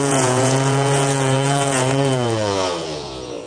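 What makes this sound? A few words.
electric motor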